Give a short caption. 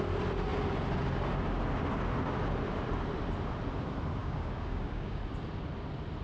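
City road traffic at rush hour: a steady stream of motorbikes and cars passing close by, engines humming over tyre noise.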